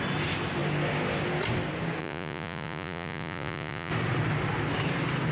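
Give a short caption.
A steady low mechanical hum over background noise.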